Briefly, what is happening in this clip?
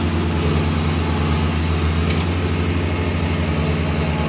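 Diesel engine of a JCB 3DX backhoe loader running under load as it digs and loads soil, its note shifting up and down as the hydraulics work.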